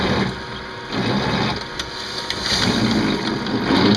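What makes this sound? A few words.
bulldozer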